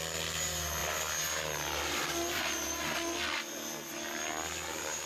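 Aircraft engine running steadily overhead: a deep hum with a thin, high, steady whine above it.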